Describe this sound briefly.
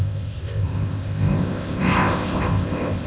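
Ram pickup's engine revving through a newly fitted exhaust and muffler, climbing and dropping back several times.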